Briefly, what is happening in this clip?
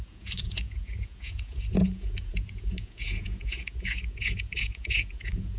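Small metal clicks and scratches as a stainless-steel vape tank base is screwed onto its RBA deck by hand, over a low steady hum.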